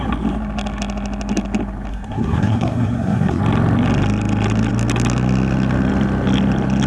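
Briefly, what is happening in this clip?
Four-wheeler (ATV) engine running as it is ridden, its pitch rising and falling with the throttle.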